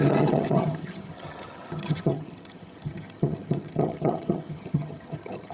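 Light metallic clicks and knocks from handling a brake caliper slide pin in its bracket, the pin cleaned and freshly lubricated so it slides freely. A quick cluster of clicks at the start, then more scattered ones in the middle.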